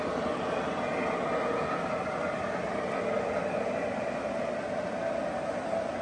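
Model freight train of refrigerator cars rolling steadily past, a continuous rumble of its wheels on the track.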